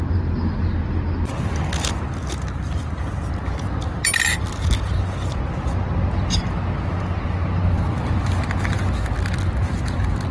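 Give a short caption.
Light crackles and taps of hands working with food and dishes over a steady low rumble.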